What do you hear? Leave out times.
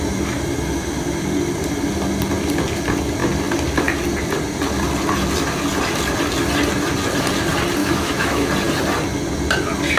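Soup bubbling in an aluminium pot on a stove, a steady hiss.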